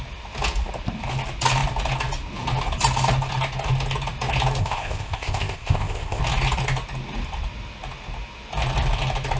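Typing on a computer keyboard: a quiet, irregular run of key clicks, pausing briefly a little after seven and a half seconds in.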